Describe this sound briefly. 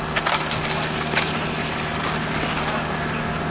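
Brushless electric motors of 1/8-scale HobbyKing HKM-390 RC motorcycles running around a tarmac track, under a steady background hum.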